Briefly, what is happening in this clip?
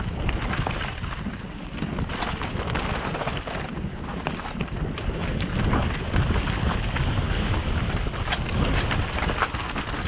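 Mountain bike rolling over a rocky dirt trail: tyres crunching on stones and the bike clattering and rattling in quick, uneven clicks, over a low rumble of wind on the camera microphone.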